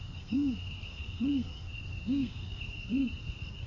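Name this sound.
owl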